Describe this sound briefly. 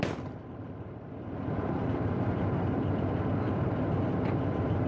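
Armoured vehicle's diesel engine running steadily, heard from on top of the hull.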